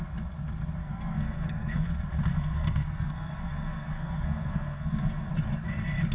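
Garden-railway model train running along its track, heard from a car in the train: a steady low rumble of wheels on the rails and the locomotive's drive.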